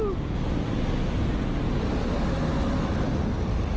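Steady low rumble of city street traffic, with cars and a bus passing.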